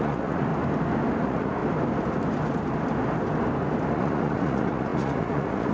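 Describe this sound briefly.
Steady cabin noise inside an Airbus A320-214 in flight: the drone of its CFM56 turbofan engines and the rush of air past the fuselage.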